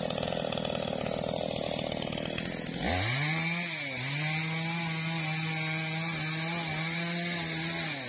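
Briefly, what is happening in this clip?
Two-stroke gasoline chainsaw sawing through felled teak limbs.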